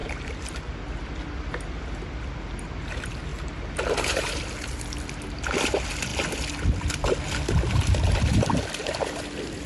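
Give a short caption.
Hooked trout splashing at the water's surface.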